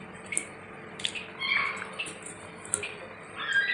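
Thick fish curry simmering in a steel pot, its bubbles popping in scattered soft clicks. Two brief high-pitched cries stand out, one a little before the middle and one near the end.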